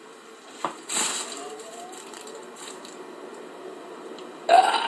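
Rodent caught in a wooden snap rat trap, scrabbling and gnawing against the trap's wood and wire. There is a sharp crack about a second in, followed by steady scratching.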